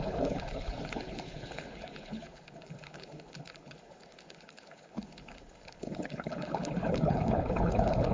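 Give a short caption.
Scuba diver's exhaled air bubbling out of the regulator underwater.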